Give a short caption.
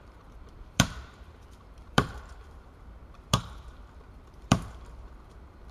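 Wetterlings Forest Axe, a handmade Swedish axe on a hickory handle, chopping into the trunk of a dead standing tree.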